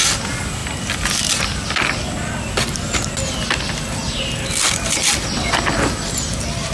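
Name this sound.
rooster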